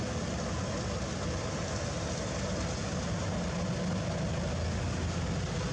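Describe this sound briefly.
Heavy diesel machinery running loudly and steadily.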